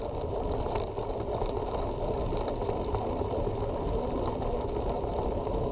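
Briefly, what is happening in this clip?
Steady, muffled rumble of wind on the microphone and tyres rolling over a dirt track, picked up by a camera mounted on a moving mountain bike, with scattered light clicks and rattles from the bike.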